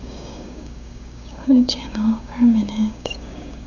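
Soft whispering: a few quiet murmured syllables about two seconds in, with two sharp clicks among them.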